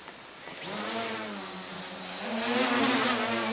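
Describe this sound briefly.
Small electric tricopter's motors and propellers buzzing.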